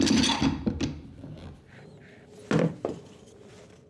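Wood handling at a workbench: a bar clamp screwed tight onto a 2x4 with a scraping rattle, then two sharp wooden knocks about three seconds in as a 2x4 leg is set against the foot.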